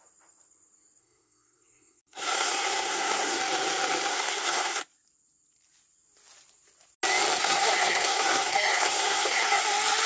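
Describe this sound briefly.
Cordless 4-inch mini electric chainsaw running and cutting through tree branches in four bursts.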